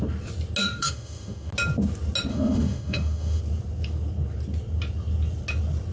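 Chopsticks clinking against a glass bowl while tofu cubes are turned in beaten egg. A string of sharp, ringing taps, the two loudest close together about a second in and lighter ones scattered after.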